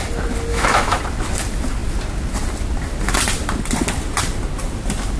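Footsteps crunching on thick dry bamboo leaf litter and fallen stalks: a string of irregular crackles and snaps.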